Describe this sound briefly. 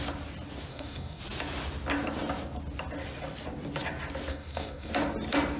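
Quick back-and-forth scrubbing and scraping of hand tools, a small wire brush and a scraper, on the rusty steel of an old grease gun part clamped in a bench vise.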